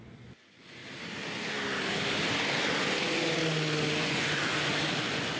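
Rushing engine noise of a passing vehicle, with faint low engine tones under it, swelling up about half a second in and fading near the end.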